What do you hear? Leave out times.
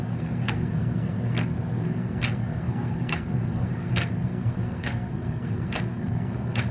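Laser-cut wooden Galileo escapement clock running.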